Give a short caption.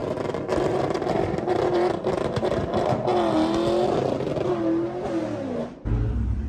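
Pickup truck doing a burnout, its engine revving up and down at high rpm while the rear tyres spin against the pavement.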